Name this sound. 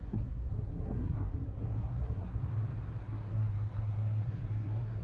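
wind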